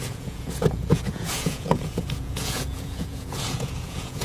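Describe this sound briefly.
A 3D-printed plastic vent deflector being pushed and worked onto a floor air duct, giving irregular clicks, knocks and scraping as plastic rubs on plastic and carpet, over a low steady hum.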